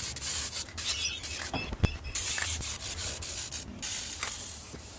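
Aerosol spray can hissing in bursts as primer is sprayed onto a plastic car centre console, with short breaks between passes and one sharp knock about two seconds in.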